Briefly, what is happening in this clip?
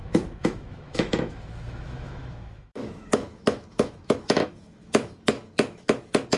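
Hand hammer striking red-hot rebar on a steel post anvil.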